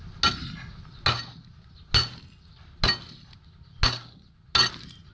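A steel hoe blade striking and prying among stones in rocky ground: about seven sharp metallic clinks, roughly one a second, some doubled.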